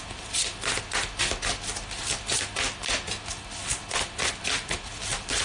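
A deck of tarot cards shuffled by hand: a steady run of short, sharp card strikes, about three or four a second.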